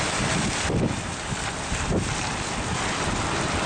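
Strong wind buffeting the microphone over a steady hiss of heavy rain and running water, with gusts about one and two seconds in.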